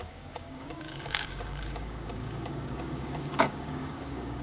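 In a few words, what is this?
car interior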